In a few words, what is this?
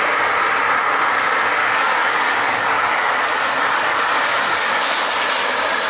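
jet engine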